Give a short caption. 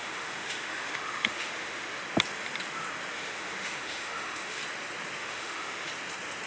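Steady rain falling, an even hiss with a few sharp drop taps scattered through it.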